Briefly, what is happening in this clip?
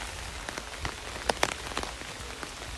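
Heavy rain falling steadily, with individual drops hitting an umbrella overhead as frequent, irregular sharp taps.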